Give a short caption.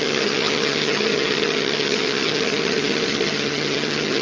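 The Pratt & Whitney radial engine of a restored A6M3 Zero Model 22 fighter running steadily on a ground run, the aircraft chocked and stationary.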